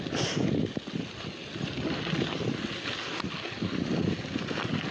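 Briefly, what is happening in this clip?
Mountain bike rolling over a gravel dirt track, with wind buffeting the handlebar-mounted microphone in an uneven low rumble. A few sharp clicks and rattles from the bike.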